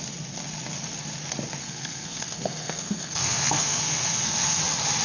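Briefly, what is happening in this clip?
Vegetables and cooked vermicelli sizzling in an oiled pan.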